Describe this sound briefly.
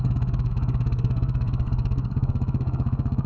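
2021 Husqvarna 701 supermoto's single-cylinder engine through a Wings aftermarket exhaust, running steadily as the bike is ridden along a dirt road. Its note steps up and down several times as the throttle and gears change.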